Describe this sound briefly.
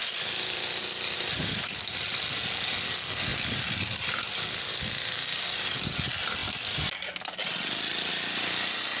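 Corded electric demolition hammer (breaker) with a chisel point hammering into the hard ground and gravel at a post hole.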